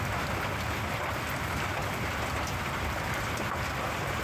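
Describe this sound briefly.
Steady rain of a thunderstorm.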